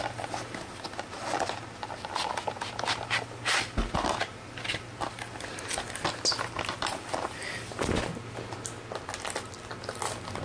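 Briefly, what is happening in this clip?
Plastic shrink-wrap being torn and peeled off a Blu-ray case.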